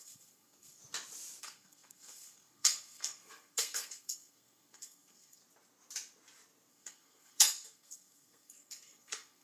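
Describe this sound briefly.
Hard plastic treat puzzle toy clacking and knocking on a tile floor as a boxer puppy noses and paws at it and its flip lids: irregular sharp clacks, a few much louder than the rest.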